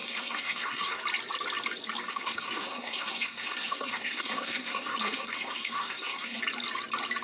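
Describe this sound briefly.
Aquarium filter running in a turtle tank, a steady trickle and splash of water falling into the tank.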